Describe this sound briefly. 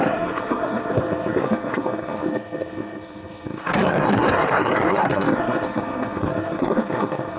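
Thunder.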